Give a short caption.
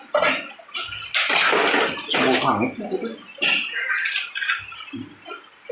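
Metal parts of a car's automatic transmission, the clutch drum and its clutch plates, clinking and knocking as they are handled and pulled from the transmission case.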